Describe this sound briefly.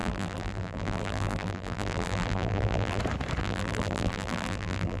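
Tropical-storm wind, sustained around 55–60 mph and gusting to about 70 mph, buffeting the microphone in a loud, heavy rumble that swells and eases with each gust. Heavy surf breaks on the beach underneath.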